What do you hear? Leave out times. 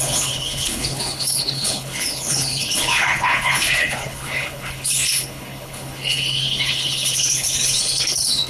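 Gouldian finch singing: a string of short, high, squeaky chirps and twittering notes, over a steady low hum.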